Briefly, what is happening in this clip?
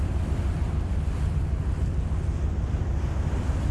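Wind buffeting the microphone over open sea, a steady low rumble, with the wash of the sea beneath it.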